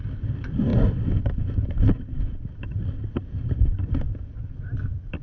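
Rumbling wind and movement noise on a head-worn camera as a paintball player moves and crouches in grass, with many scattered short sharp clicks and a brief louder burst about half a second in.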